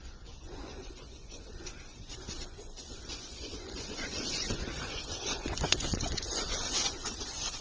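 Dry fallen leaves rustling and crunching underfoot, with many small crackles, louder from about halfway through as steps move through them.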